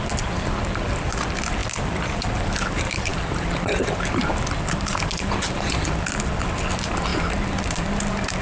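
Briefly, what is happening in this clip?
Close-up eating sounds of people chewing and biting roasted chicken and tearing meat from the bone by hand: scattered wet clicks and smacks of mouths and fingers.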